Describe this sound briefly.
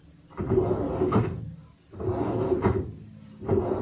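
Samsung front-loading washing machine in its wash cycle.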